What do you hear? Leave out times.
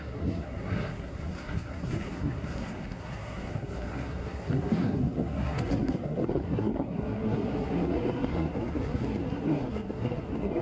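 Wind rushing over a helmet camera's microphone on a moving mountain bike, with scattered small knocks and rattles.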